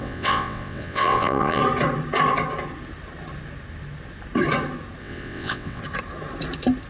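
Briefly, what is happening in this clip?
Irregular sharp clicks and knocks as a hand works at a newly fitted chrome radiator valve and its nuts, some with a short ring.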